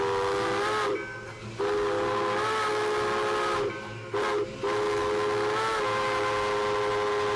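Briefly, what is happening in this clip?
Steam locomotive's chime whistle sounding a chord in four blasts, long, long, short, long, the pattern of a grade-crossing signal, over a steady steam hiss. The pitch sags slightly as each long blast ends.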